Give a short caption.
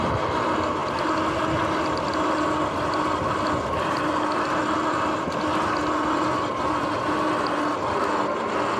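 Sur-Ron X electric dirt bike under way: its motor and drivetrain whine in several steady tones that slowly rise and fall with speed, over tyre and wind noise.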